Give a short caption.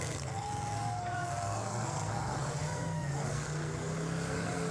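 Demolition derby cars' engines running hard, a loud steady drone with the pitch rising and falling as they rev.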